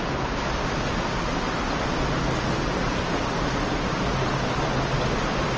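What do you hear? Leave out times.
Steady rush of flowing water from the river and falls.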